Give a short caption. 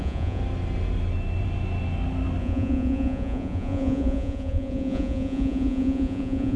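Volvo excavator's diesel engine and hydraulics working under load, heard from inside the cab through a bucket-loading cycle.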